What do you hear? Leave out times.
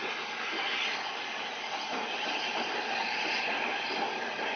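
J94 saddle-tank steam locomotive hauling coaches across a steel girder bridge.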